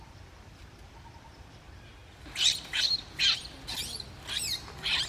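Baby macaque screaming in distress as its mother grabs and drags it. The screams are a rapid series of short, high-pitched squeals, about two a second, starting about two seconds in.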